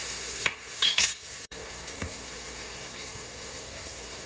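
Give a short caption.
A chef's knife chopping onion and tomato on a plastic cutting board.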